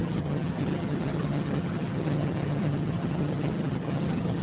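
Steady wind rushing and buffeting over the microphone on a motorcycle at road speed, with the drone of the 2004 Harley-Davidson Fat Boy's engine buried underneath.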